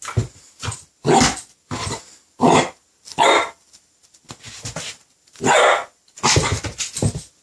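Ten-week-old Rhodesian Ridgeback puppy barking at her own reflection in a mirror: a string of separate barks, about four of them loud, the loudest and longest a little past the middle, with quieter ones in between.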